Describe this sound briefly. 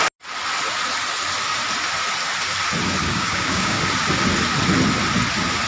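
Heavy rain pouring onto a paved street and roofs: a loud, steady hiss.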